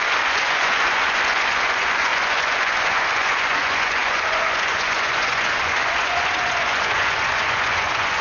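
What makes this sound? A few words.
applause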